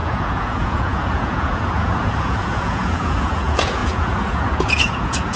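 Tennis racket striking the ball on a serve: one sharp, loud pop about three seconds in, over a steady background hiss. A few lighter clicks follow near the end.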